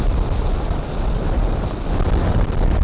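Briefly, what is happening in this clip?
Wind buffeting the microphone at an open side window of a moving vehicle, over steady road and engine noise, loud throughout.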